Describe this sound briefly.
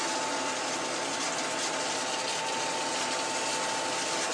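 Tractor engine running steadily while mowing, heard inside the cab, with a steady high whine from the running drive.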